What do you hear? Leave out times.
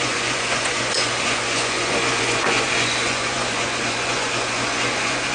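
Screws and a screwdriver clicking and tapping as the top cover of a Sony TC-200 reel-to-reel tape deck is screwed down: scattered sharp clicks over a steady hum.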